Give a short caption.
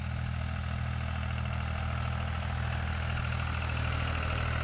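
Allis-Chalmers 200 tractor engine running steadily.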